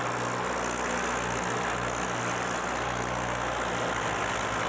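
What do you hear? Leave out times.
Two Mahindra Arjun 555 tractors' diesel engines running steadily together under heavy load, pulling one mouldboard plough deep through hard ground.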